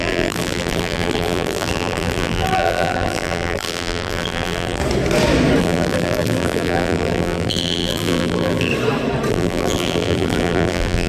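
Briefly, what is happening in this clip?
Badminton rally play: sharp racket strikes on a shuttlecock at irregular intervals, ringing in a large, echoing gym hall, over a steady murmur of players' voices.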